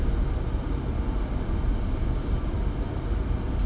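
Steady low background rumble of the lecture room, with a few faint ticks and no speech.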